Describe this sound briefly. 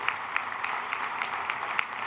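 A large audience applauding steadily for about half a minute.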